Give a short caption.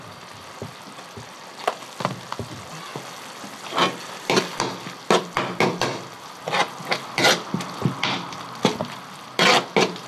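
Large metal spoon scraping and clacking against a wide steel tantuni pan as ground meat is stirred through its tomato juices, over a steady sizzle of frying meat.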